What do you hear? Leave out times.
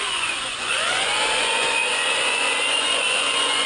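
Milwaukee 5540 sander/polisher running with a foam power pad and sandpaper, sanding a fiberglass surfboard with a steady high whine.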